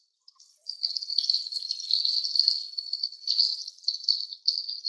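Onions, tomatoes and freshly added ginger-garlic paste frying in hot oil in a steel pot: a dense crackling sizzle that starts about a second in.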